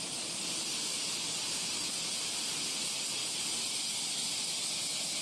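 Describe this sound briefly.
A dense chorus of many cicadas shrilling together in summer, a loud, unbroken high hiss-like buzz.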